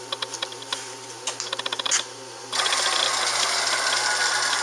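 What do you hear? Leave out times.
Hardinge Omniturn CNC lathe running through a cycle: a steady machine hum with a wavering drone and light ticking.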